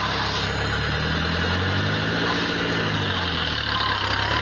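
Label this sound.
off-road vehicle engine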